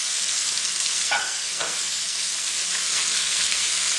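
Cubed raw chicken breast sizzling steadily in a hot non-stick frying pan as it starts to sauté, with two short scrapes of a spatula against the pan about one and a half seconds in.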